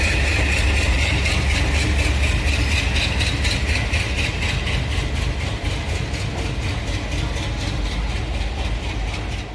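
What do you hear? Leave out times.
WDP3A diesel-electric locomotive's turbocharged ALCo 16-cylinder engine running loud under load as it passes close by, with a deep rumble and a steady high whine.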